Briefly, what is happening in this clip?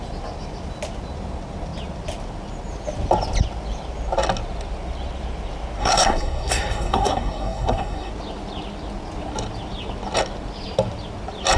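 Scattered sharp taps and knocks.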